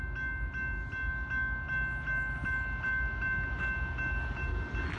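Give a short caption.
Grade-crossing warning bell ringing in quick, even strokes, over the low rumble of an approaching freight train led by an EMD SD70ACe diesel locomotive.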